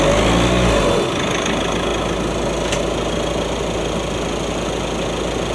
Sound effects > Vehicles
2022 Peugeot 3008 1.5L BlueHDi diesel engine starts, idles, revs to about ~3000 RPM and shuts off. Recorded from my phone with the Dolby On app, front of vehicle near hood (hood closed, Dolby enhancement turned off in this recording because it made the audio sound weird.) #0:15 - small rev (~1500 RPM) #0:17 - big rev (~3000 RPM) #0:20 - mid rev (~2000 RPM)